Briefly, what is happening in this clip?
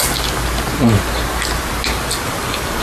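Close-miked eating: chewing.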